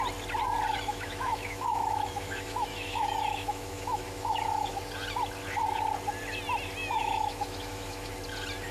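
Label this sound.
animal call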